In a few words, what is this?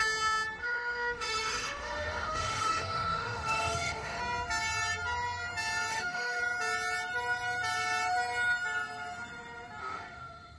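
fire engine siren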